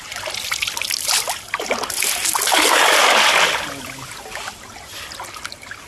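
A cast net being thrown and landing flat on pond water, hitting the surface about two and a half seconds in with a loud spattering splash that lasts about a second. Softer rustles and water splashes come before it, and dripping follows.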